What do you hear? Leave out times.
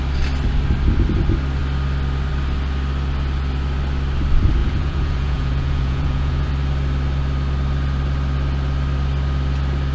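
Compact tractor's diesel engine running at a steady speed, with scattered light metallic clinks and knocks over it.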